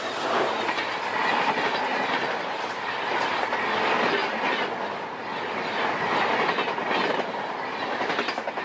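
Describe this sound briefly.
Express train of LHB passenger coaches passing close by at speed: a loud, steady rush of wheel and rail noise with rapid clickety-clack over the rail joints.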